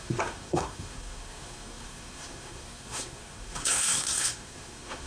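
Sewing pins handled and pushed through knit fabric: a few soft clicks and rustles, with a short, louder rattle about four seconds in.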